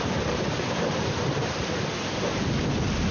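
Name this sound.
thunderstorm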